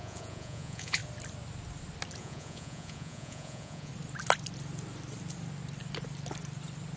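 Bamboo fishing rods being lifted and recast into a pond, the float and line dropping into the water with a few sharp ticks and small plops, the loudest about four and a half seconds in, over a steady low hum.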